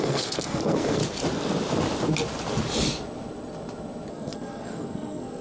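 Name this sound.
handling noise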